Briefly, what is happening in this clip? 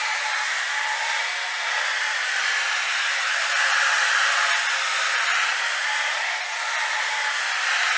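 A 175-rpm rotary floor machine running with a pad on carpet, a steady motor whir and pad scrubbing that swells and fades as the machine is swung from side to side. This is the agitation pass of a very-low-moisture (VLM) carpet clean.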